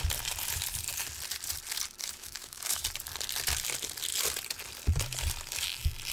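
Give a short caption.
Foil trading-card pack wrappers being torn open and crumpled by hand, a continuous irregular crinkling with many sharp crackles.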